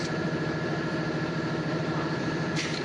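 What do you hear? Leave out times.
Fully automatic rivet machine with automatic washer feed running: a steady hum made of several held tones, broken at irregular times by short sharp clacks, some coming in quick clusters, as tubes are handled and riveted.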